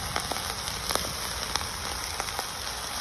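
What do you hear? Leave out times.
Biryani pot on its fire making a steady hiss with scattered sharp crackles and pops.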